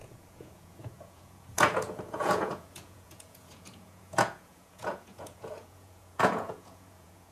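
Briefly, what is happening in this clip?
K'nex plastic rods and connectors clicking and clattering as they are handled, snapped together and set down on a wooden tabletop. Scattered sharp clicks, with a few longer rustling clatters.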